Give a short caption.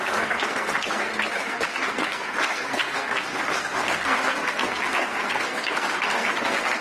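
Large opera audience applauding in a standing ovation: dense, continuous clapping from many hands, steady throughout.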